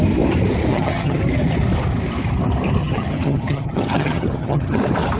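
Wind buffeting the microphone over the rush of water past a moving coaching launch, a steady low rumble.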